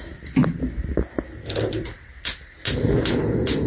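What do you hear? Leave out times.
Clinks and knocks of a small stainless steel pot being handled and set on a gas stove's iron grate.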